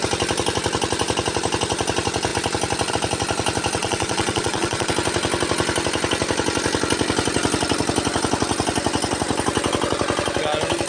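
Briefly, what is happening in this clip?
Horizontal single-cylinder diesel engine driving an irrigation water pump, running steadily with a rapid, even firing beat, with water gushing from the pump outlet into a tank.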